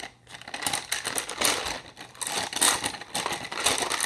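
Wooden colored pencils rattling and clicking against each other and the plastic cup they stand in as they are stirred by hand: a dense, irregular clatter that starts just after the beginning and grows busier about a second in.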